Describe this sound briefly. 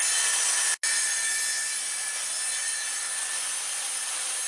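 Handheld electric circular saw ripping lengthwise through a thick oak plank.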